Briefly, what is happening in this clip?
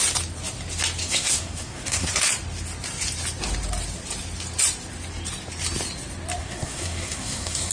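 Old lined notebook pages being torn by hand into small pieces, in short irregular rips.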